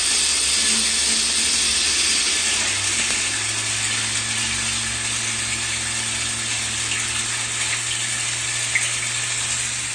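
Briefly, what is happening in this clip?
Tap water rushing steadily through a shower hose into a 12 V, 15 W mini hydroelectric turbine-generator, a constant hiss.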